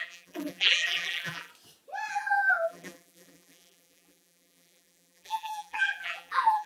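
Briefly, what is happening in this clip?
A young boy's high-pitched squeals and wordless cries in several bursts, the pitch sliding up and down.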